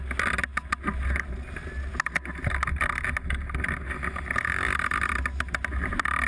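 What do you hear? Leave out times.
Wind rushing over the microphone of a camera mounted on a hang glider in flight: a steady low rumble with constant small crackles.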